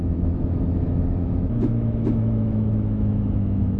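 Motorcycle engine, a 2010 Yamaha FZ1-N's inline-four, running at road speed under a steady rush of wind noise; its note shifts about halfway through, with two short clicks just after.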